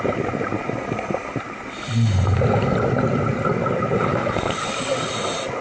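Scuba breathing through a regulator underwater: two short hissing inhalations, about one and a half and four and a half seconds in, with crackling exhaust bubbles between them.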